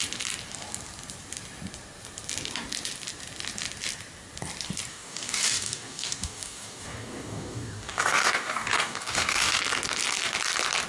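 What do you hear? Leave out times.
A toy poodle chewing and tugging at a plush toy held in a hand, making a crackling rustle.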